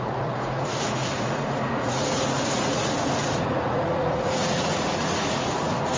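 Paint roller on an extension pole rolling wet paint over a drywall wall, back-rolling the fresh coat: a soft hiss that swells and fades with each of several strokes, each a second or so long.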